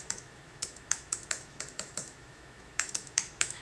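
Typing on a computer keyboard: light, irregular key clicks, with a pause of about a second in the middle.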